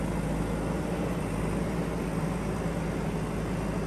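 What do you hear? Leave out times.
JCB backhoe loader's diesel engine running steadily, a low even drone, while the rear backhoe arm digs into the hillside.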